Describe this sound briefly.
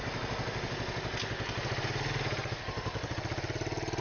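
A few clicks and knocks.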